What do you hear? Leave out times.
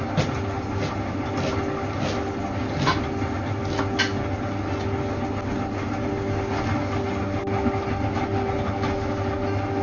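A few sharp taps of a kitchen knife striking a bamboo cutting board as an onion is cut, over a steady droning background with several held tones.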